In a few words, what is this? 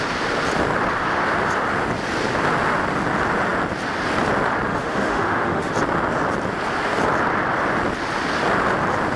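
wind noise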